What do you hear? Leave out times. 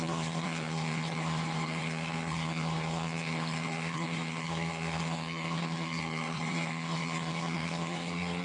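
Portable fire pump's engine running at high revs while it pumps water out to the attack hoses.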